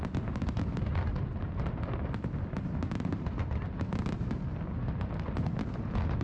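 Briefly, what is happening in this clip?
A fireworks display going off in a dense, unbroken barrage of bangs and crackles, many shells bursting in quick succession.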